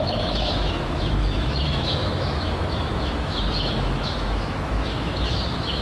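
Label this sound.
bird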